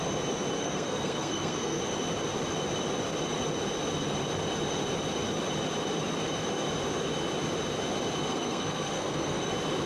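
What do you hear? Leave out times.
Rushing water of a river rapid, with insects whining at several steady high pitches.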